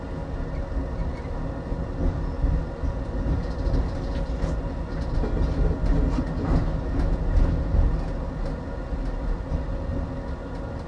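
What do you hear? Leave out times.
Tram running on track.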